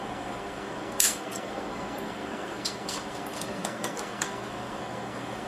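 Electrician's shears snipping at Cat5e cable wires with one sharp metallic click about a second in, followed by several lighter clicks and ticks of the wires and tool being handled, over a steady background hum.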